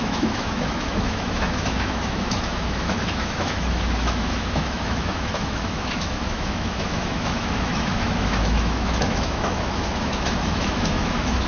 Morning Rain - Arbour Hill, Dublin - Morning Rain
Morning summer rain recorded through a window opening onto small yard - July 2012, for World Listening Day